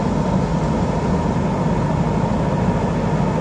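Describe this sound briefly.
Diesel engines of a Powertrac tractor and a JCB 3DX backhoe loader running.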